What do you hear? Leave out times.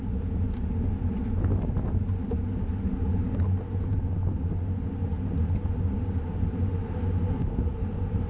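Steady rumble of road-bike tyres on pavement with wind buffeting the camera's microphone while riding at speed.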